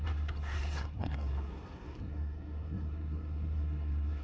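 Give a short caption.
A car engine running at a slow crawl as its tyre rolls over and crushes a series of objects, including balloons. There are several separate sharp crunches and pops, with the engine's low hum shifting in pitch between them.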